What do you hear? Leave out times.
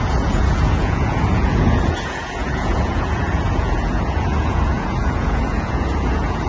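Road traffic noise.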